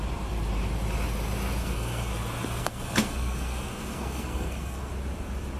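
Steady low rumble of a running motor-vehicle engine, with one sharp click about three seconds in.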